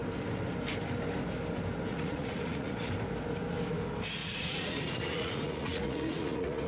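Metro-North M7 electric railcar running, its steady rumble heard inside the car's small restroom. A short hissing rasp comes about four seconds in, with a couple of light knocks near the end.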